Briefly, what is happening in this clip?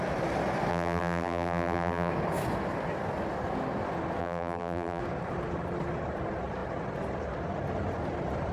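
Roller coaster cars rolling along the track: a steady rumbling roar with no breaks.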